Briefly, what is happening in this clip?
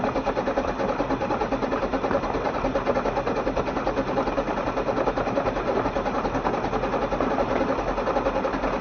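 12¼ in gauge steam locomotive built by the Exmoor Steam Railway, running along level track hauling four coaches, with a fast, steady beat.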